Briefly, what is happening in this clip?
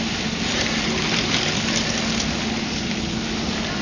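Several cross-country mountain bikes riding past close by on a dirt forest track: a noisy rolling sound of tyres on dirt and dry leaves with faint clicks, over a steady low hum.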